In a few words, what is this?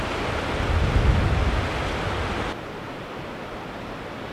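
stream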